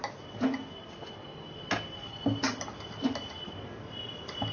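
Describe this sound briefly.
Dough being rolled out on a round rolling board: irregular knocks and clacks of the board and rolling pin, some of them sharp and loud.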